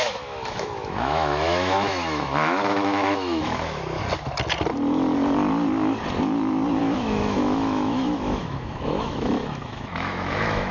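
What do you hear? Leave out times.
Enduro dirt bike engines revving hard, rising and falling again and again as riders jump and climb, with scattered knocks and clatter.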